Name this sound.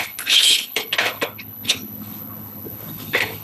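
angle grinder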